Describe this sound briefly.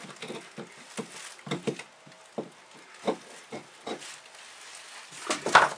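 Rotted overhead deck wood being pried and picked apart with a hand tool: irregular cracks, scrapes and crumbling as the rot-softened wood breaks away.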